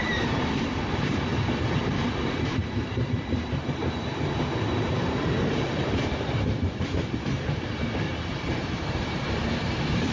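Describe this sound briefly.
Intercity Notte passenger coaches rolling past on the adjacent track: a steady rumble of steel wheels on rail with repeated clacks over the rail joints.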